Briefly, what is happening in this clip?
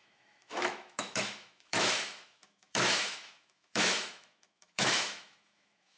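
Hammer blows on aluminum square tubing clamped in a vise.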